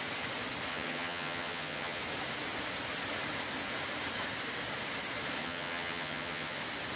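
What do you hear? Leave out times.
Athirapally waterfall swollen by heavy rain: a torrent of whitewater crashing over the rocks in a loud, steady rush, with a constant high-pitched tone running over it.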